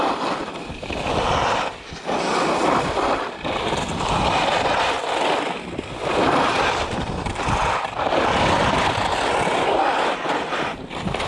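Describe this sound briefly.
Skis scraping and carving across snow.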